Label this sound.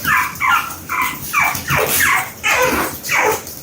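puppy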